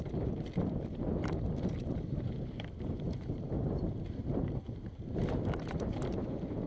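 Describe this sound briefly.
Mountain bike riding fast down a rocky dirt trail: knobby tyres rumbling and crunching over gravel and loose stones, with frequent sharp clicks and rattles from the bike over rough ground.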